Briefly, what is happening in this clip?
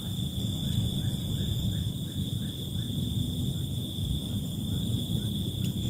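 Night insects chirring steadily in a high, even drone.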